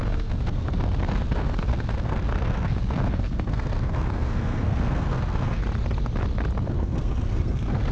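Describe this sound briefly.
Heavy wind rushing over the microphone of a motorcycle travelling at road speed, with the bike's engine running steadily underneath.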